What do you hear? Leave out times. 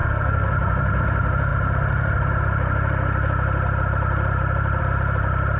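Triumph Speed Triple 1050's three-cylinder engine running at a steady cruise, with wind rushing over the microphone.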